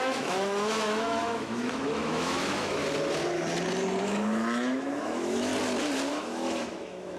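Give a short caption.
Supercar engines accelerating hard as the cars pull away, one after another: loud, repeated rising engine notes that climb through the revs, drop back at each upshift and climb again, often several cars overlapping.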